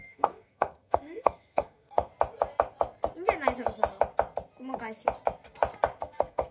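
Kitchen knife chopping food on a cutting board in rapid, even strokes, about five a second.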